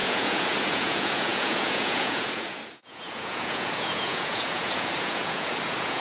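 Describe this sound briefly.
River water rushing over boulders.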